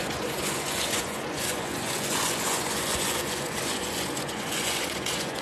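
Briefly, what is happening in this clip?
Plastic wrapping crinkling and rustling in small, irregular crackles as it is handled and pulled open.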